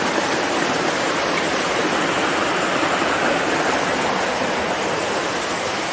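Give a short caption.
Steady rush of flowing water from a stream or waterfall.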